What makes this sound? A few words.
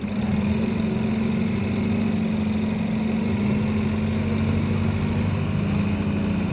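minibus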